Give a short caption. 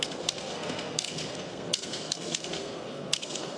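Matrag fighting sticks striking each other in sparring: about a dozen sharp clacks at irregular intervals, some in quick pairs, over the steady murmur of a crowd in a large hall.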